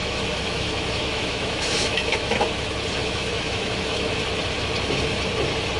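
Boat engine running steadily at sea, with wind and water noise over it; a brief knock a little under halfway through and a low thump near the end.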